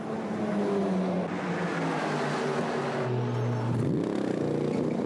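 Mercedes-Benz SLS AMG GT3 race car's V8 engine running in the pit lane at the end of a pit stop. Its note drops low, then rises in a rev about four seconds in.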